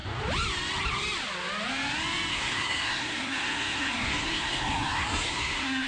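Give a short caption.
FPV quadcopter's motors and propellers whining, the pitch rising and falling constantly with throttle.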